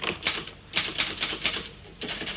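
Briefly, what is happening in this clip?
Manual typewriter being typed on.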